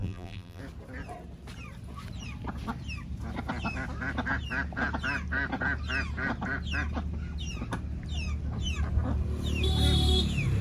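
Chickens calling: many short, falling chirps throughout, with a fast, even run of calls from about three and a half to six and a half seconds in.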